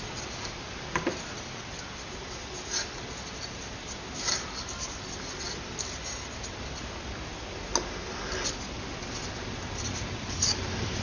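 Thin plastic model-kit wall sections being handled and pressed together by hand: faint rubbing and rustling with a handful of small sharp clicks as the curved parts and their notches are pushed into place.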